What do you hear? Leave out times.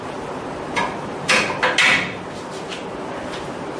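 Sharp clicks and knocks of black plastic brackets being pressed onto aluminium extrusion uprights by hand.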